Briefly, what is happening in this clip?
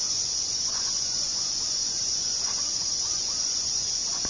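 Dense chorus of night insects such as crickets, a steady high-pitched shrilling.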